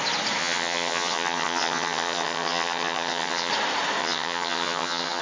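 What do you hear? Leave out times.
Steady outdoor background noise.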